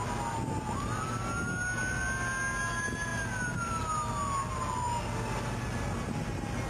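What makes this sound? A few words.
siren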